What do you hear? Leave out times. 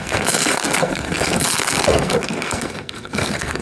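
Plastic instant-noodle packet crinkling in irregular bursts as it is handled and opened.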